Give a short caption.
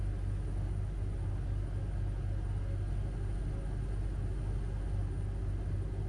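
Chao Phraya Express boat's engine running steadily underway: a constant deep rumble that holds the same level and pitch throughout.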